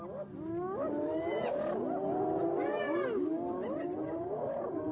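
A pack of spotted hyenas calling together over a kill: many overlapping calls sliding up and down in pitch, a continuous chorus of whoops and squeals.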